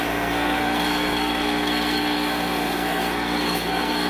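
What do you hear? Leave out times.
A 6-inch bench grinder runs steadily with a constant whine while a rusty threaded leg from a wheel balancer is held against its wire wheel, making an ongoing scraping hiss as the rust is scrubbed off.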